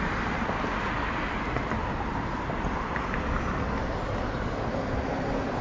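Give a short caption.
Steady outdoor street ambience: a low rumble of traffic under an even hiss.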